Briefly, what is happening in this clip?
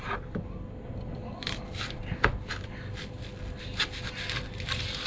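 Kitchen knife mincing green onion on a plastic cutting board.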